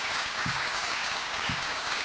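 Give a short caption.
Audience applauding, a steady clatter of many hands clapping.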